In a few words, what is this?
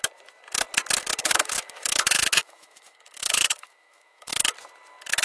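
hand tools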